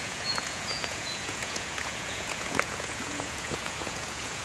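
Light rain falling, with scattered drops ticking on nearby surfaces. A few faint, short high chirps sound in the first second or so.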